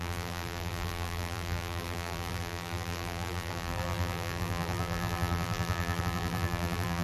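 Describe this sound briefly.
Steady rainfall, an even hiss of drops falling on surfaces.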